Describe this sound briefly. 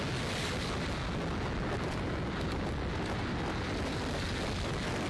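Loud, steady rushing of wind buffeting the microphone, with road noise from a car driving at speed.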